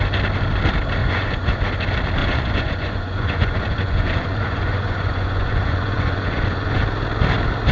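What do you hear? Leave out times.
Honda NC750X's parallel-twin engine running at a steady cruising pace, mixed with wind rushing over the microphone.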